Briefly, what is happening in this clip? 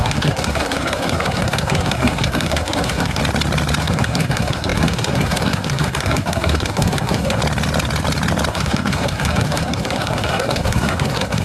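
Daimler-Benz DB 605 inverted V12 of a Messerschmitt Bf 109 G starting.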